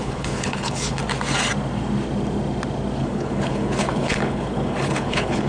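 A plastic treat ball rattling and knocking on a tile floor as a kitten paws at it: scattered light clicks, a brief rustling patch near the start and one sharper knock about four seconds in, over a steady low hum.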